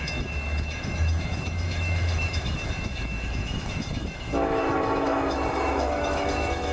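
Approaching diesel freight locomotive rumbling, then about four and a half seconds in its air horn starts suddenly and is held as one long chord. The horn is on Norfolk Southern train 20K's lead unit, the Illinois Terminal heritage locomotive, an EMD SD70ACe.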